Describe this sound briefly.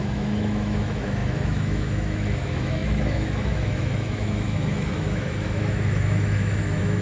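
Steady low engine hum, even in level throughout.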